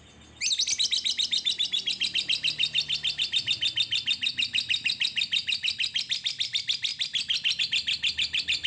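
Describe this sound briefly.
Fischer's lovebird calling.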